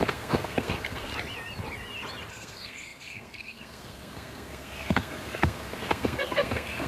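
Horse's hooves thudding on grass, first at a trot, then stopping after about a second and a half and starting up again past halfway as the horse moves off. Birds chirp in the quieter stretch between.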